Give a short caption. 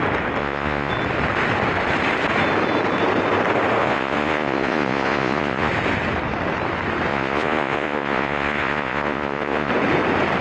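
Wind rushing over a helmet-mounted camera's microphone as a skydiver descends under an open parachute canopy, a steady noisy rush.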